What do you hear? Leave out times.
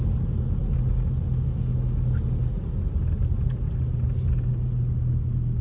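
Steady low rumble of a car driving on a wet road, heard from inside the cabin: engine hum and tyre noise.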